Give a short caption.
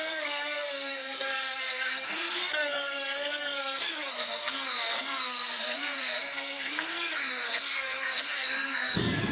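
A small high-speed power tool running with a whine that wavers up and down in pitch as it is worked.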